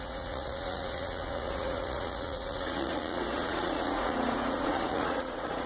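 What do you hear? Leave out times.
Concrete mixer truck's diesel engine running steadily.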